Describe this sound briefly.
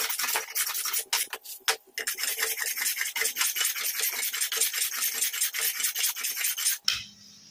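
Quick repeated scraping strokes of a hand tool along the corner edges of a babul-wood plane body, rounding them off.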